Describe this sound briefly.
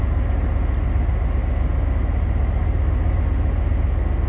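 FS D.445 diesel locomotive's engine running with a deep, steady rumble as it draws a regional train slowly along the platform.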